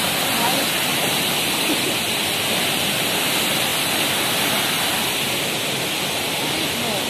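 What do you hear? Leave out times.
Steady rush of a tall waterfall, two streams of water plunging into a pool below.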